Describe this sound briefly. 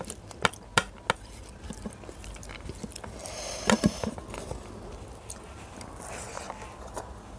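Close-miked eating sounds: chewing with irregular wet mouth clicks and lip smacks.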